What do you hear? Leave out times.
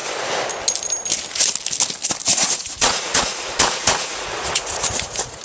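Pistol shots fired rapidly through a practical shooting stage: dozens of sharp cracks, many in quick pairs, with short pauses between strings.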